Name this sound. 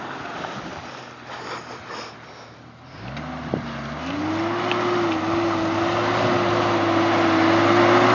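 SUV engine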